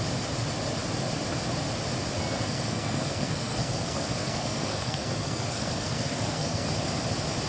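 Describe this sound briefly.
Steady, loud rushing noise with no distinct events, like wind or distant traffic heard outdoors.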